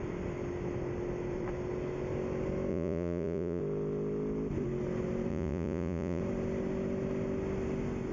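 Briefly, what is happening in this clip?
Aprilia Tuono V4 APRC's 1000 cc V4 engine on its stock exhaust, pulling on the road.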